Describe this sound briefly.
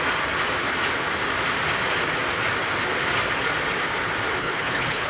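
Carriages of a small electric elephant train ride rolling past on a steel rail track: a steady hissing rattle of the wheels running on the rails.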